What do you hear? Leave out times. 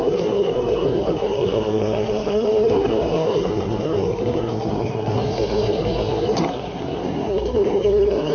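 Automatic dog ball launcher's electric motor whirring steadily, with a few sharp knocks.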